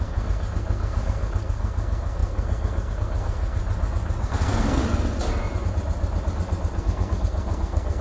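Royal Enfield Himalayan's 411 cc single-cylinder engine idling steadily shortly after a cold start. A brief burst of rustling noise about four and a half seconds in.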